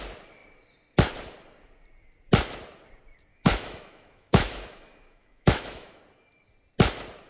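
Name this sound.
gunshot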